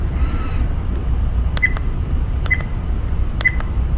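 Button presses on a Chortau BT007 dash cam as its settings menu is stepped through. Each press gives a short click with a brief high beep, four times about a second apart, starting about one and a half seconds in.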